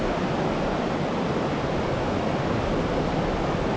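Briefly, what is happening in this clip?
Steady rush of a rocky creek running over riffles and stones.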